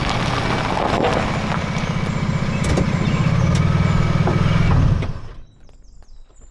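Toyota pickup truck's engine running, with scattered crunches and clicks of gravel. It cuts off abruptly about five seconds in, leaving a much quieter stretch with faint high tones.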